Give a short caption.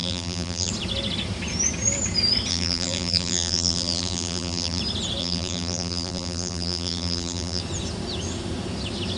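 Dawn chorus of many small birds.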